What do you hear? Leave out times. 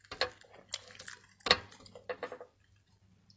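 Crisp iceberg lettuce crackling and crinkling as it is pressed and folded through thick sauce on a plate, with wet squelches.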